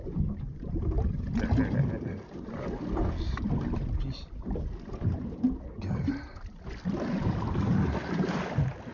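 Wind buffeting the microphone over water sloshing against a small boat's hull, with scattered knocks, and a louder rush of noise for a couple of seconds about seven seconds in.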